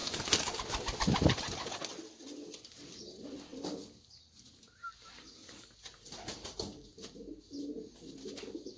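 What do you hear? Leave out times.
Reversewing pouter pigeons cooing.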